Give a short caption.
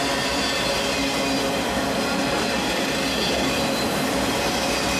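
Freight train of autorack cars rolling past close by: a steady rumble of steel wheels on rail.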